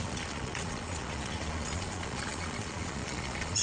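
Steady low rumble of wind or outdoor background noise on the microphone, with a sharp click about three-quarters of a second in and a brief high chirp near the end.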